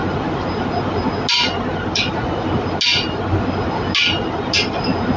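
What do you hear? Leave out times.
Hammer striking a steel driver to press a new exhaust valve seat into a cylinder head.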